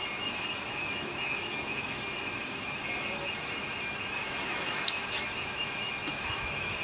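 Saddle tank steam locomotive standing in steam some way off: a steady hiss with a thin high tone over it, and a couple of faint clicks about four and a half and six seconds in.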